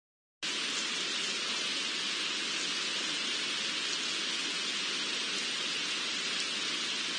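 Steady, even hiss of ambient noise picked up by a trail camera's microphone, cutting in abruptly about half a second in and holding level with no distinct events.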